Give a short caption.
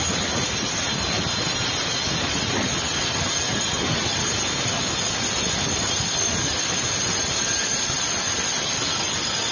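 Angle grinder fitted with a GRAFF Black Professional diamond cutting disc, cutting a curved line through thin painted sheet steel.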